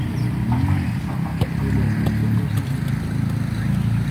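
A motor vehicle's engine running steadily, its pitch drifting slowly up and down, with a couple of faint sharp clicks.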